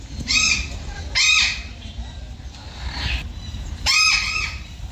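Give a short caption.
Indian peafowl calling: a long series of short, loud, ringing calls, many of them in quick pairs.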